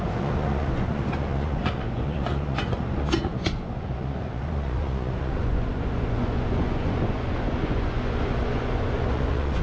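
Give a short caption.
Newly installed central air conditioner condensing unit starting up.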